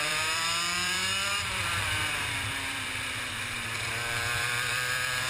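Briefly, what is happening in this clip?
Two-stroke kart engine heard onboard at racing speed, its pitch climbing on the straights and dropping under braking into corners, several times over.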